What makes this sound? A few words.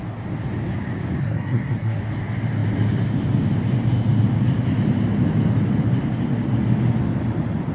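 vehicle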